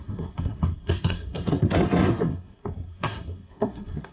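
Steam-bent wooden laminations being pressed and clamped around a net-frame mold: a run of short clicks, creaks and knocks of wood and clamps, with a few longer scraping creaks. The wood is under bending strain, the kind of stress that gives the cracking sounds heard while bending.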